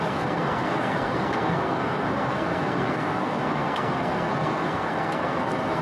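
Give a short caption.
Tyre and wind noise inside the cabin of a Volvo C40 Recharge electric SUV at highway speed, a steady rushing with no engine note.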